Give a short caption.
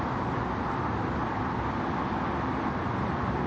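Steady rumble of vehicle engines, even in level throughout.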